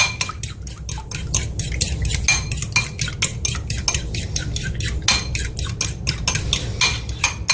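A metal fork beating egg yolks and milk in a ceramic bowl: quick, uneven clinks of the fork against the bowl, several a second, with the liquid sloshing.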